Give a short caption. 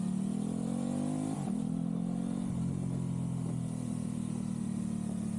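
Aprilia RS660 parallel-twin engine heard through a Mivv Delta Race exhaust, accelerating under load.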